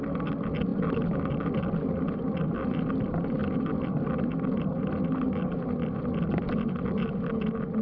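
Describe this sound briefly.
Steady road noise from a moving mountain bike: knobby tyres humming on asphalt and wind rushing over a handlebar-mounted camera, with a low hum that drifts slightly in pitch as speed changes.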